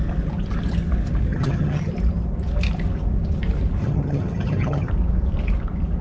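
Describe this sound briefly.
Small waves lapping and trickling at the river's edge over a steady low rumble.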